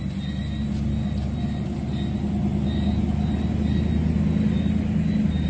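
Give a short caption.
A motor vehicle passing by.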